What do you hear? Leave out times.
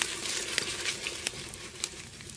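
A wood campfire crackling, with food sizzling in a blackened pot set in the flames. A knife stirs and scrapes inside the pot, giving a few short metallic clinks.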